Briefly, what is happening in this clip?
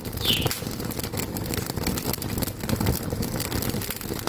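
Wood fire burning in the firebox of a wood-burning stove: a steady low rush of flames with frequent crackles and pops from the burning wooden slats. A few short high chirps are heard now and then.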